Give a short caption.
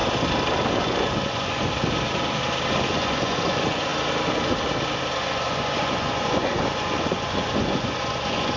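Rimu portable sawmill driven by a 27 hp twin-cylinder Kohler petrol engine, running steadily under load while the saw cuts through a cypress macrocarpa log.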